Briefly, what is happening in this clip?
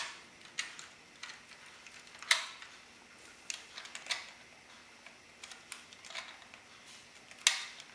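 Plastic Lego bricks and Technic parts of a Lego puzzle box clicking and clacking as it is handled and its side knobs turned.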